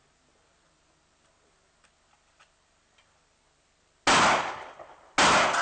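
Two loud gunshots about a second apart, fired in cowboy action shooting with black-powder cartridges, each with a tail fading over most of a second.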